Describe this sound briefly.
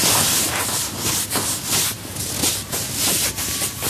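Hands rubbing and kneading a leg through denim jeans.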